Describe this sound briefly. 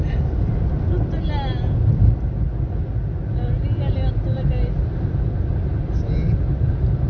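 Steady low road and engine rumble heard from inside a moving car.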